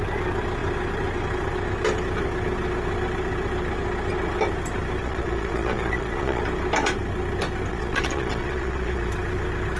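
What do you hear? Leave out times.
Kioti tractor's diesel engine idling steadily.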